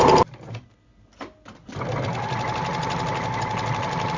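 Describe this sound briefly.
Janome Secio 8200 computerized sewing machine fitted with a bead foot, stitching over a string of beads.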